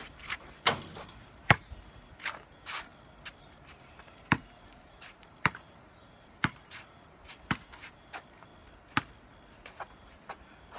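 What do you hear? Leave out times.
Basketball dribbled on asphalt.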